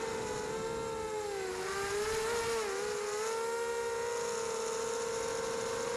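ZMR 250 racing quadcopter's brushless motors and propellers whining in flight, heard from its onboard camera. The pitch drops and wavers between about one and a half and three seconds in as the throttle changes, then holds steady.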